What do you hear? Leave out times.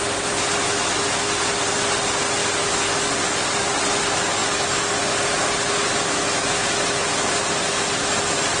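Claas Lexion 750 combine harvester running alongside a grain trailer: a steady machine drone with a held hum.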